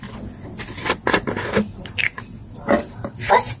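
Plastic water bottle being handled and its plastic screw cap twisted off, giving a run of small clicks and crinkles from the thin plastic. The loudest crackles come about three seconds in and near the end.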